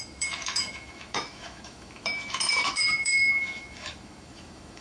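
Ice cubes clinking against glass as they are tipped from a glass pitcher into a rocks glass: scattered clinks with a glassy ring, the busiest run between about two and a half and three and a half seconds in.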